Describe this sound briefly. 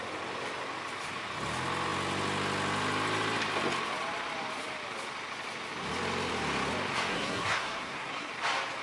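Truck engine running.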